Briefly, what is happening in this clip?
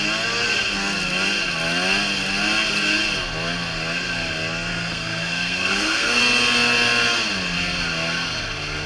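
Arctic Cat Z570 snowmobile's two-stroke twin engine running under load in deep powder.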